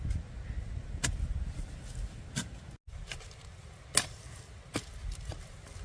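Several sharp knocks or taps at uneven intervals, the loudest about three and a half seconds in, over a low rumble.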